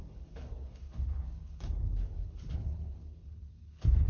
jumping in empty dumpster sounds metallic echoes
I jumped inside an empty dumpster because it sounded cool. I hope you agree!